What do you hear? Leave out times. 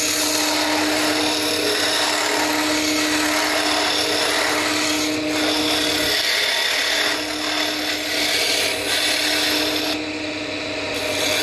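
Wood lathe running with a steady motor hum while a hand tool works the spinning wood, giving a rough scraping noise that swells and eases unevenly.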